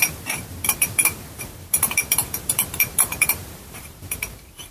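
Yogurt being spooned and scraped out of its cup into a glass mixing bowl: a quick run of light clicks and clinks of the spoon against the cup and bowl, thinning out near the end.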